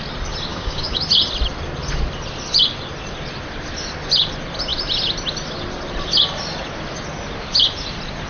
Ambiencia de Freixe de Espada a Cinta. Mapa Sonoro do Rio Douro. Freixe de Espada a Cinta soundscape. Douro River Soundmap
Freixo de Espada À Cinta, Portugal